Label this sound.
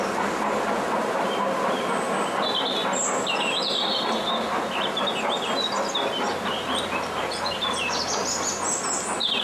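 steam train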